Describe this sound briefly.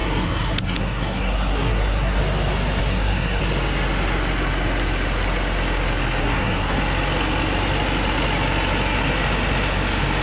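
Thaco Forland truck's diesel engine running steadily while it pulls a heavy load of acacia logs over a soft dirt track.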